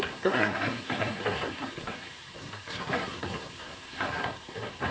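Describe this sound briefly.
Ladle stirring and scraping spice masala frying in a metal pot.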